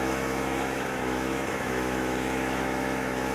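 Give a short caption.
AS-Motor AS63 high-grass mower's petrol engine running under load while it cuts tall weeds. Its pitch dips and recovers now and then as the grass loads the blade.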